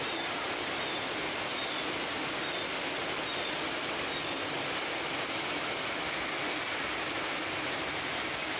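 Heavy rain falling steadily: a dense, even hiss of downpour on leaves and a tiled rooftop.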